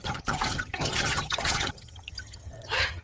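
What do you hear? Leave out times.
Water splashing and sloshing in a clear fish tank as a live sea raven (a spiny sculpin-type fish) is grabbed by hand and pulled out.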